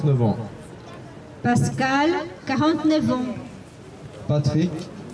Place de l'Albertine, Bruxelles, Belgique - Reading the names of the 76 homeless people who died on the street in 2021
A tree was planted 12 years ago to honor the homeless who died on the streets.
Un arbre a été planté il y a 12 ans pour rendre hommage aux morts de la rue.
Chaque année la liste de tous ceux qui sont morts dans la rue est lue ici.
Tech Note : Olympus LS5 internal microphones.
Région de Bruxelles-Capitale - Brussels Hoofdstedelijk Gewest, België / Belgique / Belgien, 25 May 2022, 14:06